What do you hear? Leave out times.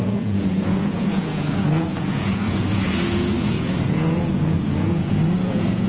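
Rally car engines revving hard and dropping back again and again through gear changes, as cars slide through tight corners on a wet track, with some tyre squeal.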